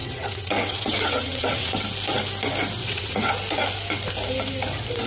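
Sliced onions sizzling in ghee in a frying pan, with a metal spoon scraping and clinking against the pan as they are stirred; a run of quick clicks between about a half and three and a half seconds in, over a steady sizzle.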